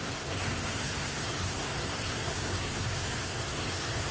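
Discharge water from a roll-off container filter pouring out of a 4-inch hose into a drain: a steady rushing hiss, with a low steady hum underneath.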